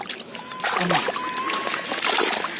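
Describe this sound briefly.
Shallow muddy water sloshing and splashing in irregular bursts, stirred by a person's leg and hands.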